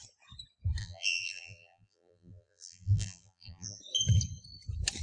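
Badminton doubles rally: sharp clicks of rackets striking the shuttlecock, with shoes squeaking briefly on the wooden court floor twice and feet thudding as the players move.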